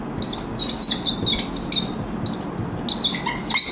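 Marker pen squeaking on a whiteboard in short, irregular high strokes as a word is written, with a louder cluster of squeaks near the end.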